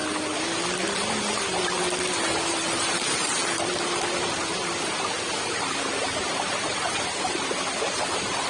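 Steady rush of fast-flowing water in a concrete irrigation channel, with a faint steady hum in the first half. About three seconds in comes a short, louder swish of noise, the loudest moment.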